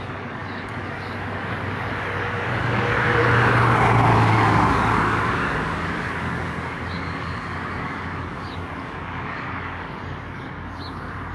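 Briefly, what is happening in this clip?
Two vehicles passing close by, each swelling up and fading away.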